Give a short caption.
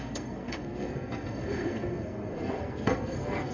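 A few sharp clinks of plates and serving tongs.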